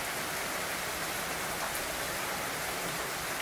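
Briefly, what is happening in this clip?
Steady rain falling on trees and grass, an even hiss with no breaks.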